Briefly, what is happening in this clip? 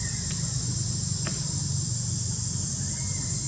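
Steady high-pitched buzz of an insect chorus, with a few faint short chirps over it.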